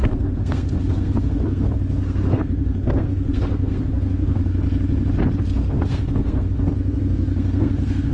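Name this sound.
vehicle engine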